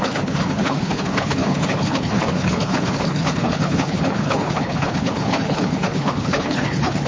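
Steam traction engine driving past at walking pace: a steady mechanical clatter of its motion and gearing, with rapid fine ticks over a low steady hum.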